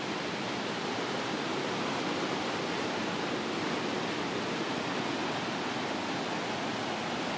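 Rushing whitewater of a rain-swollen forest stream pouring over rocks and small cascades: a steady, full rush of water.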